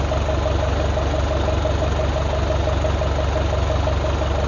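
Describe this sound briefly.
Dresser 100G track loader's engine idling steadily.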